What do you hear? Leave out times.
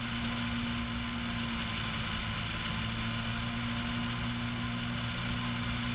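Piper Pacer's piston engine and propeller droning steadily in flight, heard from outside the cabin near the wing strut.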